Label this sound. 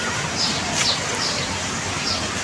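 bird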